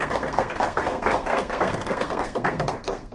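A small audience applauding: a dense patter of hand claps that fades out near the end.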